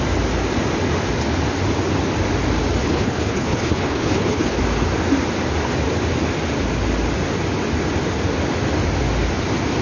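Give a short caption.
Swollen river in flood after heavy rain, its fast muddy current rushing over rocks in a steady, even rush of water.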